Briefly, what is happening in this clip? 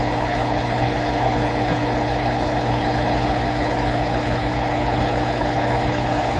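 Steady hum of running reef-aquarium equipment: several constant tones over a faint hiss, with no change throughout.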